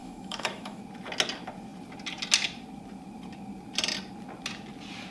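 A handful of light knocks and clicks as a wooden block is set down and shifted about on a drill press table, one of them a quick rattle, over a steady low room hum.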